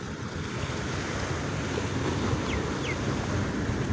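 Sea surf washing steadily on a shore, with two short high bird chirps about three seconds in.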